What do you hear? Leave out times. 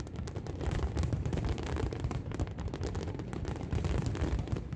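Large aerial fireworks display in full barrage.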